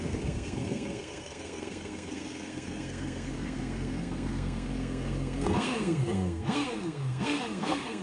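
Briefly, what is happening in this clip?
2019 Kawasaki STX-15F's four-cylinder four-stroke engine running out of the water, cooled by a garden hose.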